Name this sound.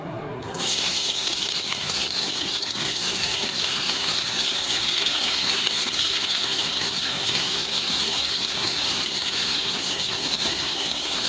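frying onions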